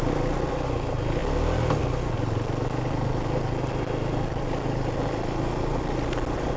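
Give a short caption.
KTM Duke 390's single-cylinder engine running steadily while the bike is ridden along.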